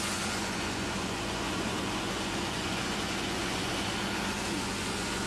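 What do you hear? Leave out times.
Toyota motorhome's engine idling steadily, a low, even hum.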